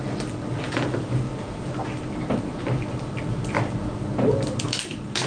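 Eating sounds: chewing and mouth noises with scattered small clicks as snow crab legs are handled, and a sharper cluster of clicks about five seconds in.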